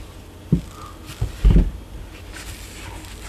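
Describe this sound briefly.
A few short dull knocks and handling noises as gloved hands tug and work at the stuck front handguard of a Heckler & Koch MR308 rifle on the bench.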